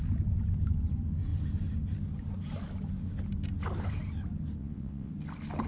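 Wind buffeting the microphone in a steady low rumble, with water sloshing against a fishing kayak's hull in short washes several times.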